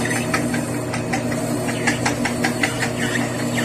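Lathe running with a steady motor hum while the cutting tool turns an engineering-plastic bushing, with irregular scraping ticks from the cut.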